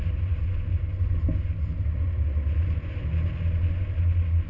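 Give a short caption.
Toyota Hilux driving along a rough gravel track: a steady low rumble of engine and tyres, with a few faint knocks.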